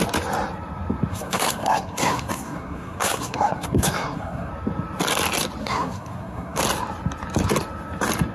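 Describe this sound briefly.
Clear plastic wrapper crinkling and crackling as it is handled, with irregular taps and knocks of a plastic toy figure against the carpeted floor. The sounds come in short, uneven crackles throughout.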